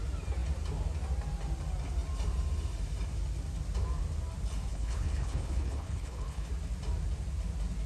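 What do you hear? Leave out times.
Steady, loud rushing of water pouring from an overhead rain effect onto a pool, heavy in low rumble, under the scattered chatter of a large seated crowd.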